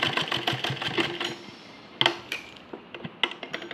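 Sewing machine stitching rickrack lace onto cotton fabric, a fast, even run of needle strokes that stops about one and a half seconds in. A few separate sharp clicks follow, and the stitching starts again in short runs near the end.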